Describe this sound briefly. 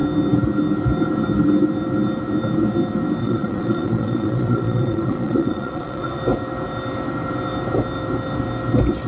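Cabin noise inside a Boeing 787-8 Dreamliner taxiing.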